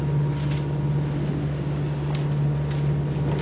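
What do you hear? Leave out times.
Diesel engine of a Leopard 45 sailing catamaran running steadily under way, a constant low drone while the boat motor sails in light air. A few faint ticks sound over it.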